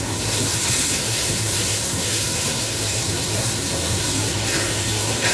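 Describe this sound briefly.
Shredded cabbage and vegetables sizzling in a hot wok over a gas burner as they are stir-fried, with a spatula scraping and knocking now and then against the wok.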